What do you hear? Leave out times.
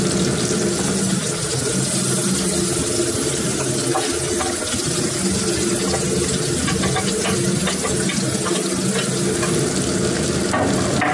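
Chopped chili peppers and bacon sizzling in hot oil in a frying pan, a steady hiss.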